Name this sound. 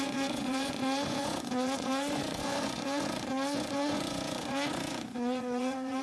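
car engine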